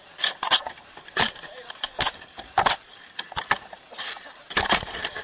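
Irregular sharp knocks and rattles of a sailboat's forward deck hatch and its metal fittings as gloved hands work in and around the hatch opening.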